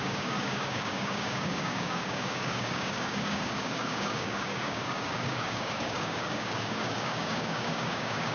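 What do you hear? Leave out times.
Several model railway trains running at once: a steady, rain-like hiss and rattle of small wheels on track and electric motors.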